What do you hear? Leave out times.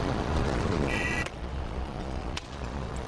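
City road traffic: a steady rush of passing vehicles.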